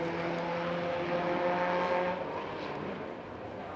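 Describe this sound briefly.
Rally car engine at full throttle.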